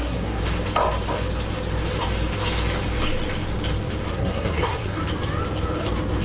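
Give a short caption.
Coconut oil sizzling steadily in a nonstick frying pan as fried chicken pieces are lifted out, with a few short clinks and scrapes of a steel spoon against the pan, over a steady low hum.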